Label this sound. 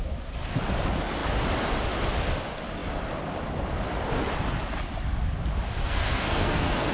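ocean waves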